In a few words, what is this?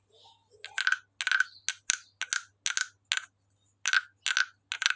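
wooden frog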